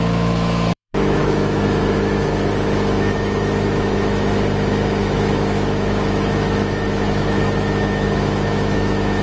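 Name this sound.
engine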